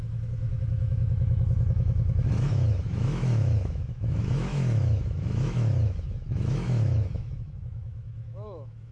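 Yamaha VMAX 1700's V4 engine idling, then revved four times in quick succession, the revs rising and falling with each blip, before it settles back to idle. The sound is 'sangar': fierce.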